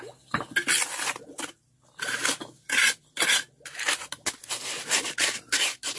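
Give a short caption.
Bricklaying: a steel trowel scraping and scooping cement mortar, with irregular sharp knocks and clinks as fired clay bricks are set and tapped into place.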